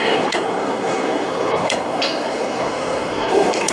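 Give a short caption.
Hand-held caulking gun being squeezed to lay down adhesive.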